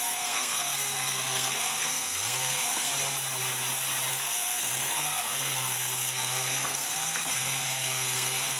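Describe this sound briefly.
Large sawmill band saw running and ripping mahogany boards, a loud, steady hiss of blade through wood. Under it, a low hum repeatedly drops and rises again as the cut loads the saw.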